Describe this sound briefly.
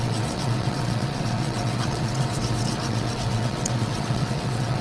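Wax crayon scribbling on drawing paper in rapid back-and-forth shading strokes, a fine continuous scratching, over a low steady hum.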